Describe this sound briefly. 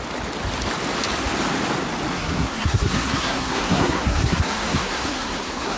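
Wind buffeting the microphone over small waves washing against the rocks of the shoreline.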